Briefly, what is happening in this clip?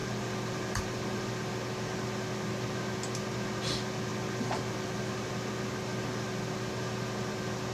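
Steady fan hum with a low electrical drone and even hiss.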